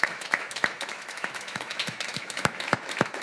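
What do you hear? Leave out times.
A roomful of people applauding together, with some sharp single claps standing out close by.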